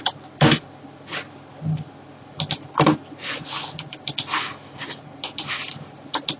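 Irregular clicks and key taps of a computer keyboard and mouse, with one sharper click about three-quarters of half a second in.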